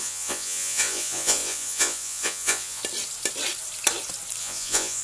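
Chopped garlic sizzling in hot oil in a wok, with frequent sharp clicks as it is stirred in the pan.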